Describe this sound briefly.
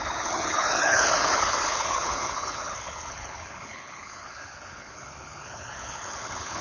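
A 1/16-scale UDI Breaker 1601 RC drift truck's electric motor whining as it drives on asphalt.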